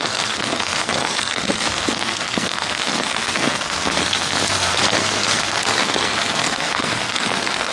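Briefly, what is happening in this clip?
Steady rain hiss.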